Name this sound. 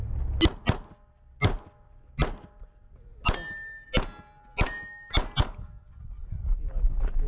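pistol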